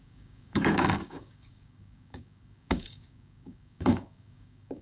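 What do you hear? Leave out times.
Small hand tools clicking, tapping and scraping against the plastic and metal barrel of a Microsoft LifeCam Cinema webcam as it is taken apart. The sharp clicks come singly at irregular spacing.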